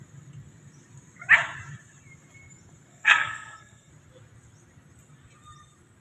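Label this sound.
animal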